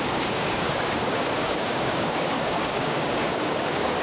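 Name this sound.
waterfall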